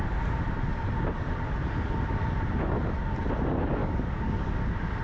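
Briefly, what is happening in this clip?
Steady rush of wind on the microphone and rolling noise of a track bicycle being ridden, with a constant high whine throughout.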